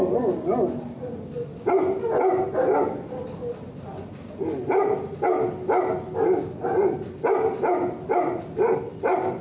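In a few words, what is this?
dog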